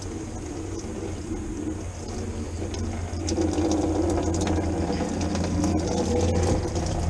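Radiator drain petcock being worked open by hand with a few light clicks, then coolant draining out of the radiator through the drain hose into a bucket, the flow growing louder about three and a half seconds in.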